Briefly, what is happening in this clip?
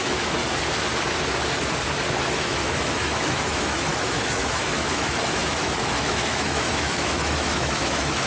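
Small waterfall on a river.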